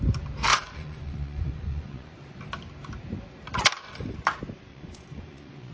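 Insulated pliers gripping and snapping components off an air conditioner's outdoor circuit board: a few sharp clicks and cracks, the sharpest about four seconds in, over a steady low rumble.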